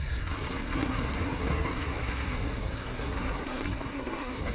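Wind buffeting the microphone and tyre rumble from a mountain bike riding fast down a bike-park trail, easing off slightly near the end.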